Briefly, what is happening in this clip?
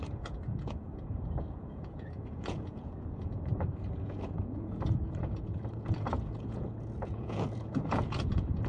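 Small sailboat's deck hardware and rigging clicking and knocking irregularly while a line is hauled by hand, over a steady low hum.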